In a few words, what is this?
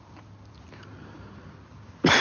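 cough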